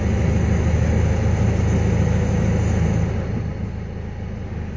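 Peugeot Partner's 1.6 HDi four-cylinder diesel idling just after a cold start, heard from inside the cab: a steady low hum that settles a little quieter about three and a half seconds in.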